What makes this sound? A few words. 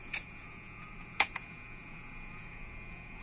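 computer keyboard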